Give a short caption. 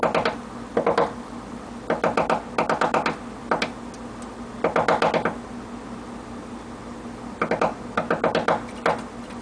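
Downy woodpecker pecking into a mud-dauber nest's dried mud casing to get at the larvae: irregular bursts of rapid sharp taps with short pauses between.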